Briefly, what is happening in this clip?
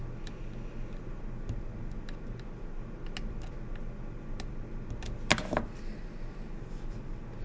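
Small clicks and taps of a nut and small plastic parts being handled and pressed into a joystick housing.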